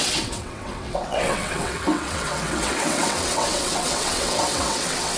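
GURIN rain shower head turned on with its 1.8 GPM flow restrictor in, water spraying down into the shower. The rush of water dips briefly about half a second in, then builds into a steady hissing spray from about two and a half seconds in.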